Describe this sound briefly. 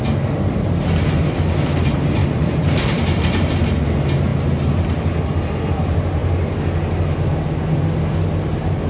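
City transit bus under way, heard from inside the cabin: steady engine and drivetrain drone with road noise.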